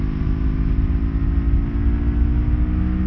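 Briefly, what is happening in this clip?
1992 Yamaha Vmax 1200's V4 engine through Delkevic slip-on exhausts, riding under load: the engine note climbs and drops sharply at each gear change, several times over, with a steadier stretch of cruising in between.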